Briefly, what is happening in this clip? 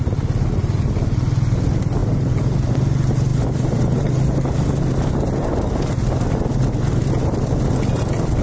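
Motorcycle engine running steadily at riding speed, heard from the rider's seat with a constant low hum under road and wind noise.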